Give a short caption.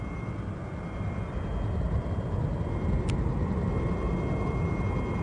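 Distant twin-engine jet airliner climbing away, its engines a steady low rumble.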